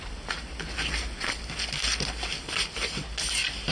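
Clear plastic packaging bag and card stock handled on a tabletop: crinkling and rustling with small clicks and taps, sparse at first and busier and louder from about one and a half seconds in.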